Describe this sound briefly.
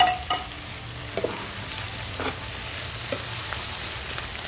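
Vegetables frying in a hot metal kadhai as chopped tomatoes are tipped in and stirred with a perforated steel spatula: a steady sizzle.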